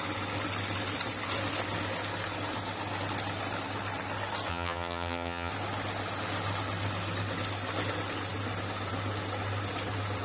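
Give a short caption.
Electric meat grinder running steadily, its motor humming while it forces soft, wet green mash out through the cutting plate with wet, squishing sounds.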